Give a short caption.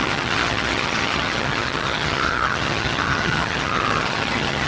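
Open-field ambience: a steady, even rustle of air and vegetation.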